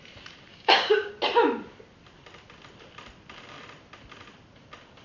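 German Shorthaired Pointer licking, with faint wet clicking throughout. About a second in, two loud cough-like sounds come in quick succession.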